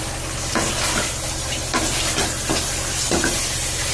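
Potatoes, peas and carrots in tomato masala sizzling in a metal kadhai while a wooden spatula stirs them, scraping and knocking against the pan several times.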